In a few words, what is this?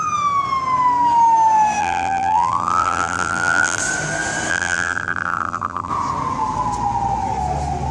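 siren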